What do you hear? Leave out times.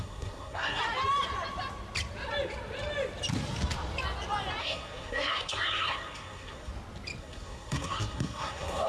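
Indoor volleyball rally: the ball is struck sharply several times by hands and arms.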